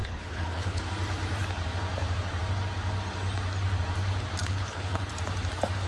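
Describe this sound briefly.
Ceiling fan running on high speed: a steady low hum under an even rush of moving air, with a faint thin whine that comes and goes.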